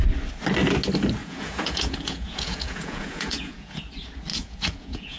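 Hand tools working on a desk fan's white plastic housing: a short rustle of handling about a second in, then scattered sharp plastic clicks and ticks.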